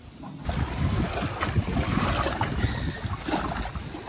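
Water sloshing and splashing at the lake's edge as a common carp is lowered back in for release. It starts suddenly after a short quiet moment and fades somewhat near the end.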